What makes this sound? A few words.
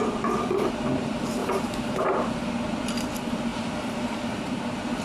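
dishes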